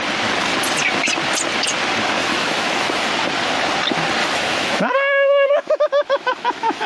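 Heavy rain pouring steadily, with a few brief high squeaks. About five seconds in the rain cuts off abruptly, and a voice calls out in one long held note followed by quick repeated syllables.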